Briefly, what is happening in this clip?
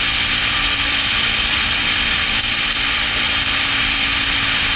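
Yamaha Cygnus scooter cruising at steady speed: a constant engine drone under a loud rush of wind over the camera microphone and tyre hiss on the wet road.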